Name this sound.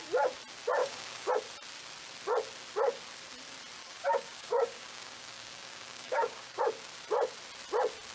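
dog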